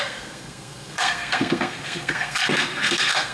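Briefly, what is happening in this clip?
Handling noise from a cordless phone and its answering-machine base being set down and fiddled with on a table: a series of plastic clacks and knocks in short clusters.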